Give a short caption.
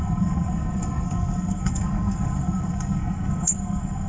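Knocks on a clear plastic feeder tray as a northern cardinal lands and pecks at sunflower seed, over a steady low rumble.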